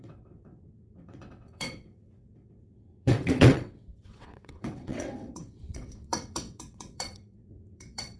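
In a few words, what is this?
fork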